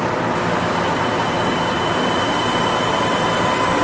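Kanazawa Seaside Line 2000-series rubber-tyred automated guideway train running along the guideway, heard from inside the car: a steady rolling rumble with faint steady whines from the traction equipment.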